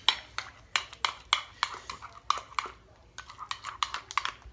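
A utensil stirring thick sour cream and spices in a small ceramic bowl, clicking against the bowl's side in a quick rhythm of about four clicks a second.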